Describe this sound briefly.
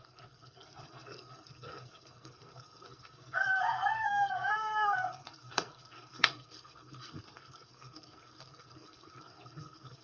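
Metal ladle clinking and scraping against a metal wok of simmering chicken adobo, a few sharp taps scattered through, over a steady low hum.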